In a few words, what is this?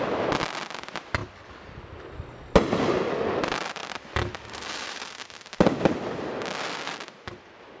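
fireworks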